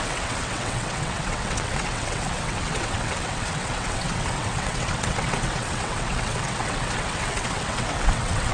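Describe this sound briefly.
Steady rain falling: an even hiss with many fine drop ticks and no let-up.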